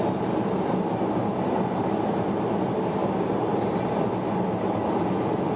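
Steady road noise of a car driving at expressway speed, heard from inside the cabin.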